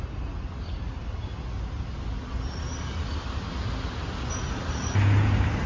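Outdoor city street ambience: a steady low rumble of road traffic, growing louder about five seconds in.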